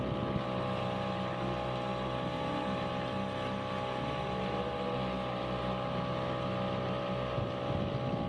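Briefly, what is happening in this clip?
Outboard motor running at a steady speed, pushing a small aluminum boat along, with wind on the microphone.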